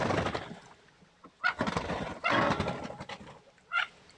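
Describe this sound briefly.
Ducks' wings flapping and scuffling in two quick bursts as the birds rush out.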